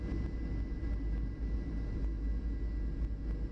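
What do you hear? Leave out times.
Steady cabin noise inside a Boeing 737 airliner on final approach.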